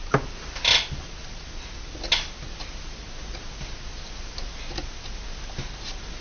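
Light, scattered clicks and taps of metal tweezers and a small wooden trim strip against the wooden model as the strip is glued into place, the sharpest about a second and two and a half seconds in, over a steady low hum.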